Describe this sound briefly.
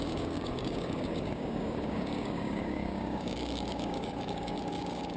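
Racing go-kart's small engine running hard from on board the kart.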